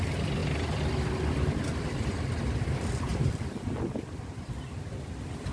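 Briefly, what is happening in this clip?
Road traffic heard from a moving vehicle on a busy city street: car and motorbike engines running with tyre noise.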